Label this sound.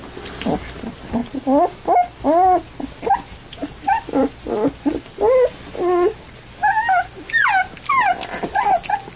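puppy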